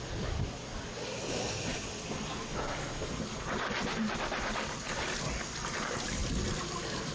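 Water running down a washbasin drain, with a quick rattle in the pipe about three and a half seconds in, heard as a clattering "dagrak dagrak". The plumber takes it as a sign of a step in the drain pipe.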